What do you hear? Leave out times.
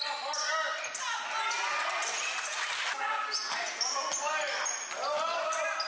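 Gym sound of a live basketball game: a ball dribbling on the hardwood court among shouting voices of players, coaches and spectators, echoing in the hall.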